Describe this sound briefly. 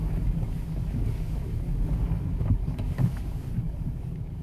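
Car on the move.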